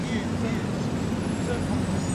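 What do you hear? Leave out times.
Street ambience.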